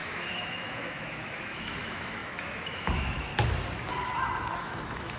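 Table tennis played in a large sports hall: a steady hall hubbub, with two knocks of the celluloid ball on bat and table a little after three seconds in, the second a sharp click.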